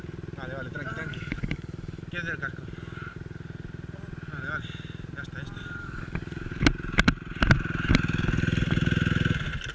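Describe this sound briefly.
A dirt bike engine revs up sharply, and a run of hard knocks and clatter follows.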